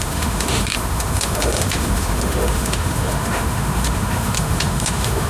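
Wood fire crackling and popping under a widened dugout canoe hull, heating it to set its shape: many sharp irregular pops over a low steady rumble. A few faint wavering calls come through about a second and a half to two and a half seconds in.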